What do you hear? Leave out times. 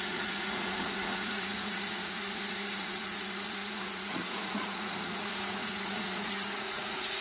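Lavor 1800 W electric pressure washer running: a steady motor-and-pump hum under the hiss of the high-pressure water jet spraying onto clay roof tiles.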